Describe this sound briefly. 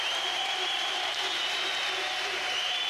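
Crowd applauding steadily.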